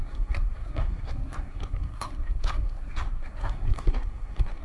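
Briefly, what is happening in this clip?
Close-up chewing of a mouthful of raw yardlong bean.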